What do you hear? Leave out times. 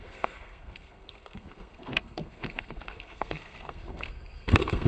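Knocks and rustling on a kayak as a snapper is handled and stowed under the deck.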